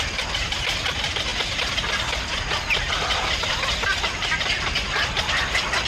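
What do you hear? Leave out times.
Black-crowned night herons at the nest: a fast, dense run of short dry ticks.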